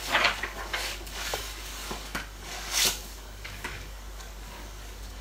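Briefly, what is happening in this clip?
Paper pages of a colouring book being turned and smoothed flat by hand: a series of soft rustles and swishes.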